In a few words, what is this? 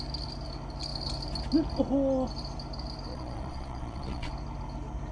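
insects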